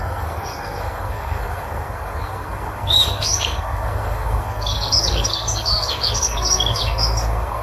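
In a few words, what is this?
songbird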